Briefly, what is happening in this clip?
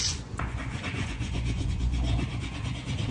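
Crayon rubbing back and forth across paper while colouring in.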